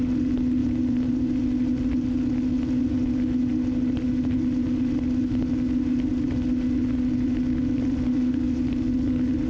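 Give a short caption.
Electric motor and propeller of an RMRC Strix Strato-Surfer FPV flying wing running at a steady cruise throttle, one unchanging hum, with wind rushing over the onboard camera's microphone.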